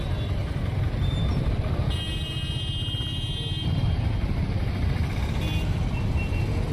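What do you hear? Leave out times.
Street noise of a crowd and traffic: a steady low rumble with a mix of voices, broken by vehicle horns honking several times.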